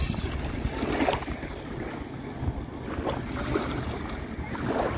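Wind on the microphone over shallow seawater splashing and lapping around wading feet.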